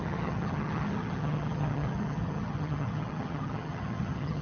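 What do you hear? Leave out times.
Outdoor field ambience: a steady hiss over a low rumble like distant traffic.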